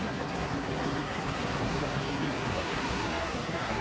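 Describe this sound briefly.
Steady road-traffic noise from buses, vans and cars at a terminal kerb.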